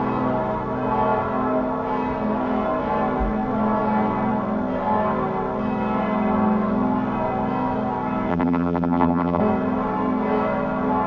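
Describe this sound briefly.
Several church bells pealing together, their overlapping ringing tones running on without a break.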